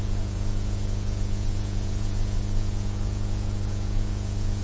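Steady electrical hum with hiss, a low buzz of evenly spaced tones that does not change: mains hum and noise picked up by the recording or amplification equipment.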